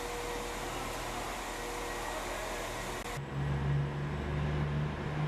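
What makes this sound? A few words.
public transport vehicle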